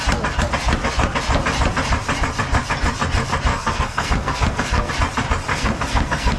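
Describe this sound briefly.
Power hammer pounding hot iron in a fast, even run of metallic blows, the ram striking a handled top tool held on the red-hot bar.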